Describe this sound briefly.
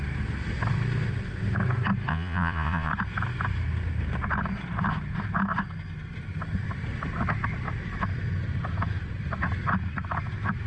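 Honda side-by-side UTV's engine running steadily as it drives through a shallow creek and over a rough gravel and dirt track.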